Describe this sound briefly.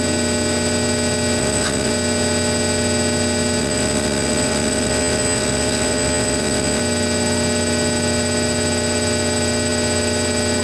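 Steady, faint electrical hum made of several constant tones.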